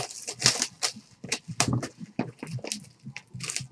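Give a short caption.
A sealed 2012-13 Panini Prime hockey hobby box being unwrapped and opened by hand: a run of irregular crinkling, tearing and scraping of wrapping and cardboard.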